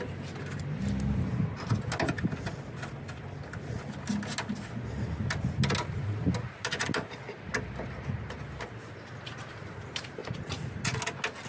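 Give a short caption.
Scattered small clicks, taps and scrapes of a hand screwdriver and plastic grille parts as bolts are screwed back in on the underside of a car bonnet.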